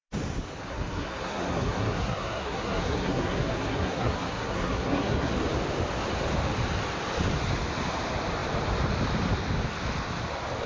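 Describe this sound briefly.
Whitewater rapid rushing and splashing loudly around a packraft as it runs down through the waves.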